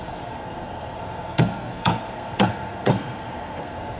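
Hammer striking a chisel four times, about half a second apart, beginning about one and a half seconds in, chipping a small piece of wood off a 2x4.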